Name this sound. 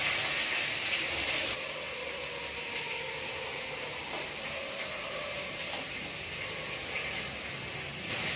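frying food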